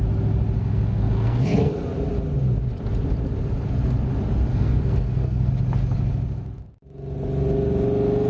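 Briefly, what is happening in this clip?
Fox-body Ford Mustang's engine and exhaust heard from inside the cabin while driving. The engine note climbs under acceleration, drops sharply at a gear change and climbs again. In a short final stretch it runs steadily at a low pitch.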